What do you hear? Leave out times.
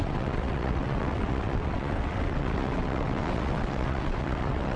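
J-2X liquid-hydrogen/liquid-oxygen rocket engine firing steadily on a test stand during a hot-fire test: a loud, even, rushing noise, heaviest in the deep low end, with no change in level.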